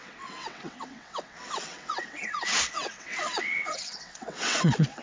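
Young puppy whimpering in a run of short, high squeaks, with a dull bump near the end.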